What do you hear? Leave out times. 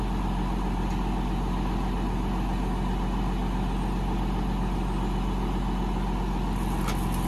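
John Deere tractor engine idling steadily.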